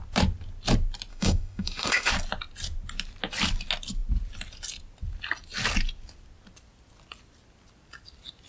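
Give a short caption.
Sticky slime, clear slime with eyeshadow powder mixed in, being stretched, folded and squeezed by hand, giving clusters of wet crackling clicks and pops.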